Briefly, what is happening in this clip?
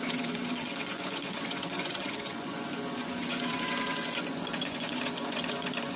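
Quarter-inch drive ratchet with an E8 Torx socket clicking rapidly and continuously as it backs out the EGR valve's mounting stud.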